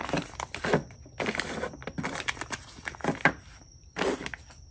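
Packaging of a new camshaft position sensor kit rustling and crinkling in several short bursts as it is handled.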